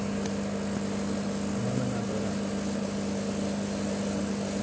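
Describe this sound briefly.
Melag Vacuklav 31B steam autoclave running its fractionation (vacuum) phase.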